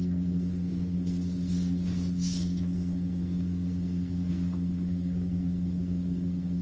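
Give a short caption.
A steady low hum.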